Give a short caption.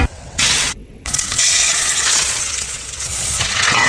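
A string of short kitchen sounds cut together.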